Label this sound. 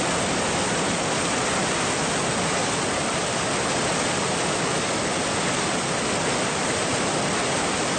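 river rapids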